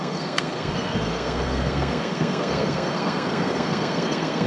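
Steady rushing of river water, with insects trilling at a high pitch over it. A single sharp click about half a second in.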